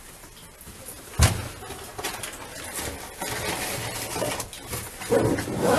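A sharp knock about one and a half seconds in, then rustling and scuffing, and soft wordless voice sounds, like low cooing, near the end.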